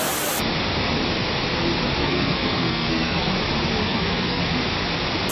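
Steady rushing roar of a waterfall pouring onto rock and shallow water, with faint voices of people in the background.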